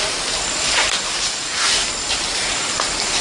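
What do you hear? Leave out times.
Steady high-pitched drone of forest insects, with a few short, sharp clicks scattered through it.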